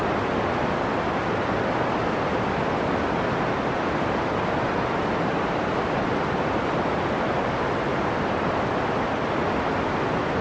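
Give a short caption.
A steady, even rushing noise with no change in level or pitch.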